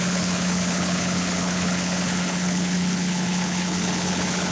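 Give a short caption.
Cummins NT855-G6 inline-six turbocharged diesel engine of a 275 kW generator set running steadily at a constant speed, with no muffler fitted.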